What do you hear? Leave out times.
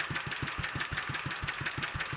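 Vintage air-cooled small engine idling very slowly in a steady, even beat of firing pulses. It is held below its governed idle speed by a screwdriver on the throttle linkage, because the governor will not let it run that slow.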